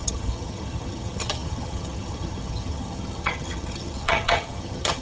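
A few faint, sharp clicks and taps, scattered and irregular, from trading cards being handled on a tabletop. The loudest come as a quick pair about four and a half seconds in.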